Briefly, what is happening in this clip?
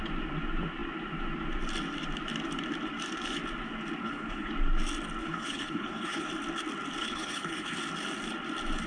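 Small clear plastic bag crinkling and rustling in the hands, in quick irregular strokes.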